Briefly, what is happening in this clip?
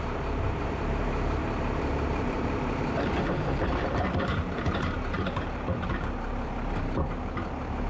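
Front-load garbage truck's diesel engine running steadily, with hydraulic noise as the forks lift and lower.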